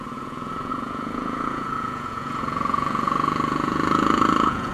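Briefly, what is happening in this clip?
Suzuki motorcycle riding at road speed: engine running under wind and road noise, heard from the rider's position.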